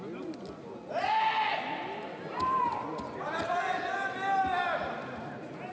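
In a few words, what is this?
voices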